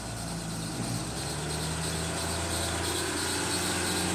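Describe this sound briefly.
Hyundai HL740-7 wheel loader's diesel engine running under hydraulic load as the bucket is raised and lowered.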